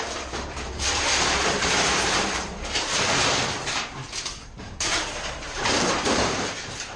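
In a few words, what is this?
scrap metal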